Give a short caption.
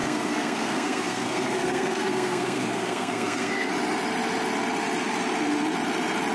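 JCB JS81 excavator's diesel engine running steadily, its pitch briefly rising and falling a couple of times.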